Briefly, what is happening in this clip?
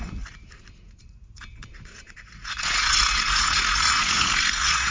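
A rotary grinder cuts the intake port of a Husqvarna 350 chainsaw cylinder, first with a carbide burr, a steady high-pitched grinding broken by a few short dropouts.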